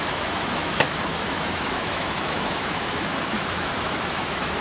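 Mountain stream rushing over rocks in small rapids, a steady, even rush of water, with one sharp click about a second in.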